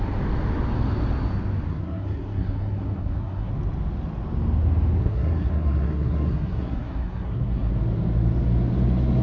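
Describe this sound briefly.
Heavy diesel semi-trucks pulling loaded lowbed and flatbed trailers drive past with road traffic. Their engine note climbs and drops as they work through the gears.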